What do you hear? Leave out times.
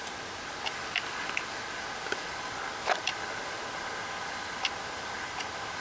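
A few scattered light clicks over a faint steady hiss.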